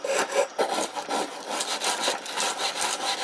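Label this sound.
wire brush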